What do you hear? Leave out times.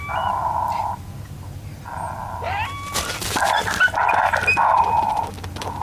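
Coyote vocalizations.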